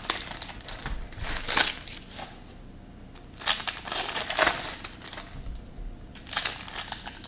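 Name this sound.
card pack wrapper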